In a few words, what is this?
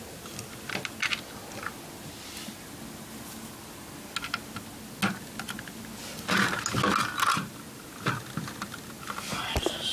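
LEGO bricks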